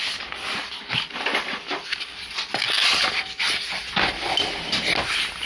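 Small cardboard product box handled and set down on a table: rustling and scraping with several light knocks, the clearest about halfway through and near the end.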